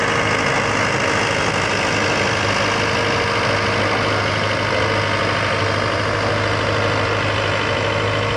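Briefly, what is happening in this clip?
Single-drum road roller's diesel engine running steadily at idle.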